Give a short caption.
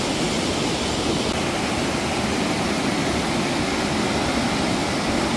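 Mountain stream water rushing over rock cascades and churning into a pool as a steady, even rush of whitewater.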